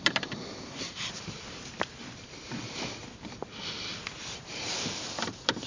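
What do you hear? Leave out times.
Scattered small clicks and taps as a mesh radiator grille is pressed and clipped into a car's front bumper intake with hand and screwdriver, with soft rustling between them.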